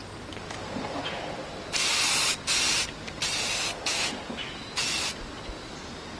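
Aerosol spray-paint can spraying in five short bursts, starting about one and a half seconds in, each about half a second or less.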